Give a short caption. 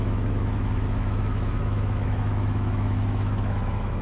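Boat engine running steadily at cruising speed, a low drone under the rush of wake water and wind.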